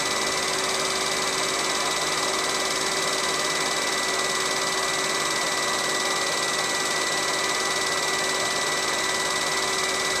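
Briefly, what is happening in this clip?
Film projector running: a steady hum and hiss with a few constant high tones, unchanging throughout.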